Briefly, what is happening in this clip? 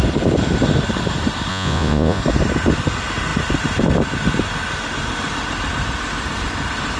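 Cummins diesel engine of a Sterling 5500 bucket truck idling with the PTO engaged, driving the hydraulics while the aerial boom is raised.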